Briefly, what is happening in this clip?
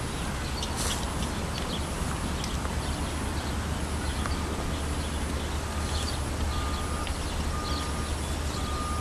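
Hoofbeats of a Rocky Mountain Horse filly moving under saddle on arena sand, with a steady low rumble underneath.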